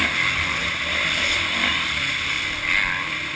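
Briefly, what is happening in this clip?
Motocross bike engine heard on board the bike being ridden, revving up and down as the throttle is worked hard.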